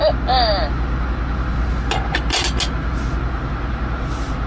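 A coin being set down on the coin bank's pile of plastic gold coins: a few sharp light clicks a little over two seconds in.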